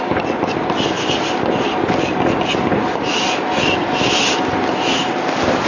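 Chalk scratching on a blackboard as an equation is written and boxed: a run of short scratchy strokes, with a few brighter squeaky strokes a little past the middle. A steady rushing background hiss lies under it.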